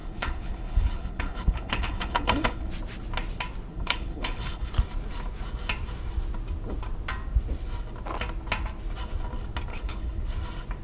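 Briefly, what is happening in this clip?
Light, irregular clicking and ticking over a faint steady hum.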